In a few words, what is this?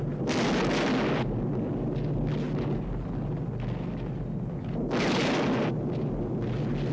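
aircraft engine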